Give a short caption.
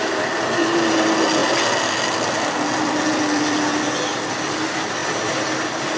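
Tri-ang model train running past on the track: the locomotive's electric motor giving a steady hum, with the coaches and wagons rattling and clicking over the rail joints.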